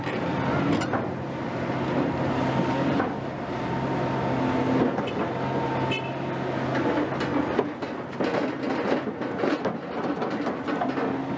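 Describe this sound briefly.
Caterpillar 352F hydraulic excavator at work: its diesel engine runs under changing load, its note swelling and easing as the boom and bucket move.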